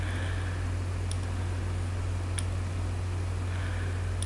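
A few faint computer mouse clicks, about a second or so apart, as points of a freehand selection are placed. They sit over a steady low hum.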